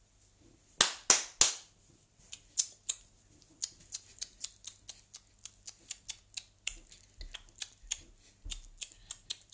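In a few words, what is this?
clicks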